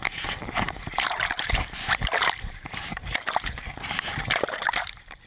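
River water sloshing and splashing right against a camera held at the surface, with many sharp slaps and knocks of water on the housing, easing off somewhat near the end.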